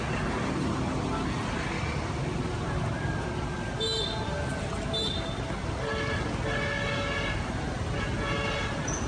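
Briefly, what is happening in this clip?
Outdoor background of steady low road-traffic rumble.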